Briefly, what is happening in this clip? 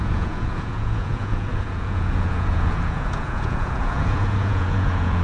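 Motorcycle engine running at road speed with steady wind noise, heard from the rider's seat.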